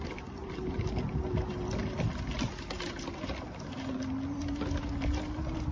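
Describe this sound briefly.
Electric mobility scooter's motor whining steadily as it drives over bumpy grass, with short knocks and rattles from the ride and wind on the microphone.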